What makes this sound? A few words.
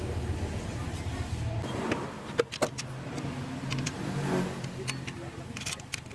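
spanner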